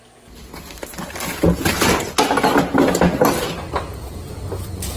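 Knocks as a phone is set down, then a run of irregular taps and clunks from footsteps and handling on a hard floor, over a low steady hum.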